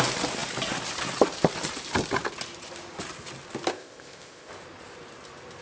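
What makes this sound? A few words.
steel pan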